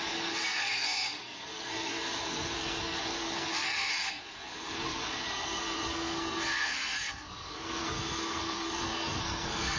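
Tool work on hard material: repeated scraping or cutting strokes, about one every three seconds, each ending in a brief harsher hiss.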